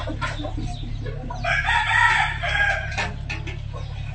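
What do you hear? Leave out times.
Chickens clucking.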